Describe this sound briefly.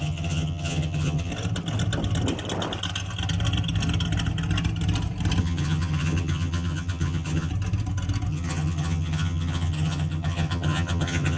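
Small-block Chevrolet 350 V8 idling steadily.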